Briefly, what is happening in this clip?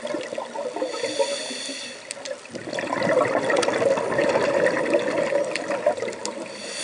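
A scuba diver's regulator breathing underwater.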